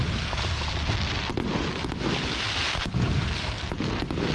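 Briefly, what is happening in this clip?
Fireworks display: aerial shells bursting overhead.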